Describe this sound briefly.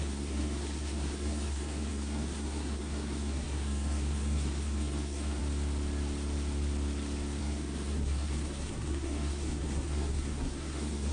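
A jon boat's outboard motor running steadily under way, a constant drone that holds one pitch.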